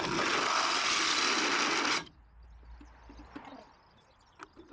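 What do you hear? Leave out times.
Cordless drill driving a hole saw through the van's sheet-steel floor, the teeth grinding loudly in the metal, with many brief stops and starts of the trigger.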